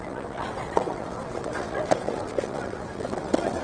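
Soft tennis rubber balls being struck, about four sharp pops over a few seconds, against open-air hubbub and distant voices at the courts.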